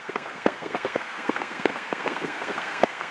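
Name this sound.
tyres on gravel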